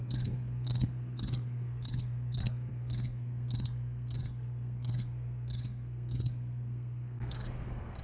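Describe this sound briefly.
A cricket chirping at night.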